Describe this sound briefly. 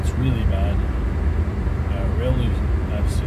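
Cabin noise of an Infiniti Q50 Red Sport cruising on a snow-covered highway: a steady low drone of tyres and engine, with occasional faint ticks.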